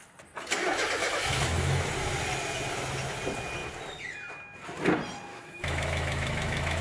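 Mazda Miata four-cylinder engine starting about half a second in and then idling steadily, with an abrupt step up in level about five and a half seconds in.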